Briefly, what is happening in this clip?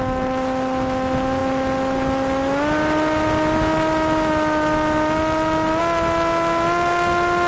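FPV quadcopter's electric motors and propellers whining, heard from the onboard camera.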